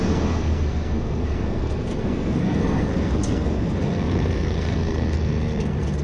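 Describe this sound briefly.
Turbocharged 4.6-litre two-valve V8 of a Ford Mustang Bullitt, heard from inside the cabin on a quarter-mile pass.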